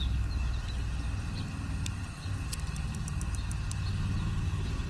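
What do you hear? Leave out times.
Outdoor ambience: a steady low rumble with faint, scattered high chirps and a few sharp clicks.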